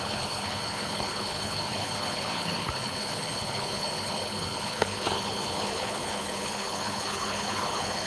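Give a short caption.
Steady hiss and rumble of a lidded pan of mutton curry simmering on a gas burner.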